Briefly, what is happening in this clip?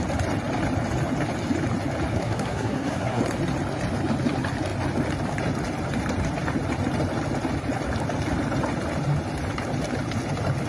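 Crude oil jetting from a ruptured pipeline with a steady loud hiss.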